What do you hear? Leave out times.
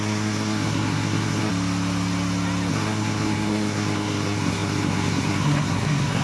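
GMC compact pickup's engine held at steady high revs during a burnout, spinning its rear tyres in a cloud of smoke. The pitch stays constant throughout.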